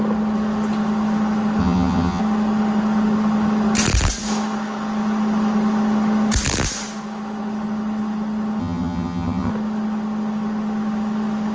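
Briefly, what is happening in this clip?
A small hammer tapping the rusted sheet steel of a 1960 Chevy wagon headlight bucket.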